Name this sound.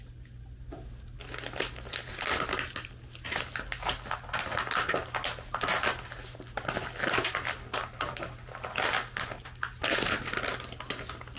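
plastic bag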